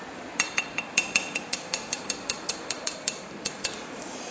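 A metal spoon clinking rapidly against a stainless steel bowl, about five or six sharp ringing clicks a second for roughly three seconds.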